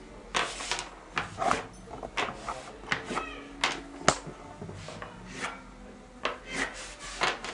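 Pastel or pencil scratching across paper in quick, irregular drawing strokes, with a sharp tap about four seconds in.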